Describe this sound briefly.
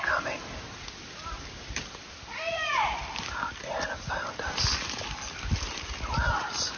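Children whispering in hushed voices.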